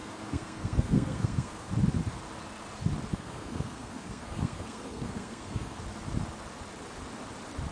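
Wind buffeting the microphone in uneven low gusts, the strongest about a half to two seconds in, then lighter ones.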